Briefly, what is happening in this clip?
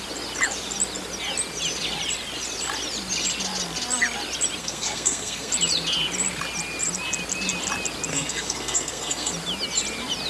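Dense chorus of wild birds chirping and calling, many overlapping short notes.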